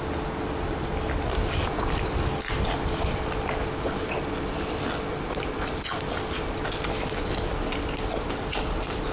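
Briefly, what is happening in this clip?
Close-up eating sounds: crisp raw vegetables and leaves crunched and chewed, with sharp crunchy bites scattered throughout over a faint steady hum.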